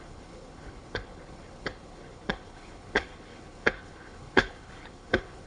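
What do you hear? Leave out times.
Axe chopping into a felled log, sharp single strikes.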